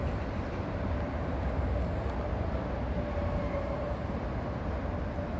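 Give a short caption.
Steady road traffic noise from vehicles on the surrounding roads and elevated highway, an even, continuous drone heavy in the low end with no distinct events.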